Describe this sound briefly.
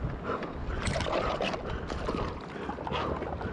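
Sea water sloshing and lapping against shoreline rocks.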